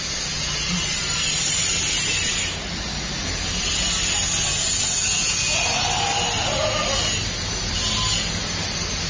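Cicadas buzzing in high, hissing waves that swell for one to three seconds at a time, with short breaks between them.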